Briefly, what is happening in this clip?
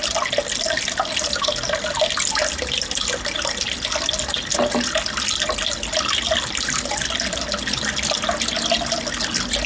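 Aquarium water trickling and splashing steadily, full of tiny drips and bubbles.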